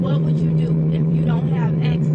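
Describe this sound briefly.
Car engine running at idle with a steady low hum inside the cabin.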